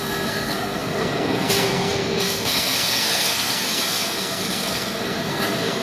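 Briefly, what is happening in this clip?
Bright bar machine running.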